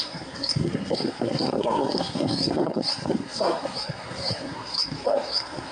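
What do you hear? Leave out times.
Wind gusting against the microphone in uneven swells.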